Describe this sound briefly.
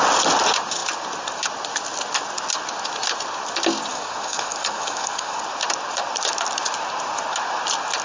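European greenfinches feeding at a window bird feeder: scattered sharp clicks and taps of beaks on seed and feeder.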